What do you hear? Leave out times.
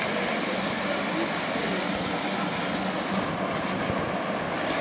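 Steady rushing of a small forest stream spilling down a rocky cascade.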